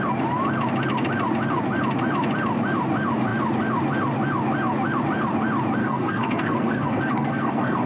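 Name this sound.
police siren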